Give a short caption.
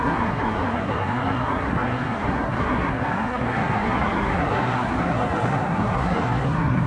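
Steady road traffic: cars passing on the road beside the path, tyre and engine noise.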